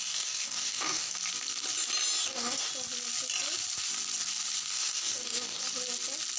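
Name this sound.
frying onions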